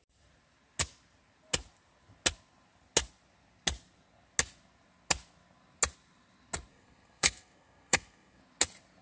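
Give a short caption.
Steady chopping.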